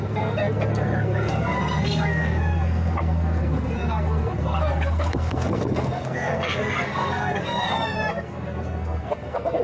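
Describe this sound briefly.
Roosters crowing and chickens clucking, many short calls overlapping, with voices and a low steady hum underneath.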